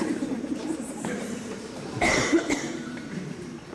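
A cough about two seconds in, among faint voices.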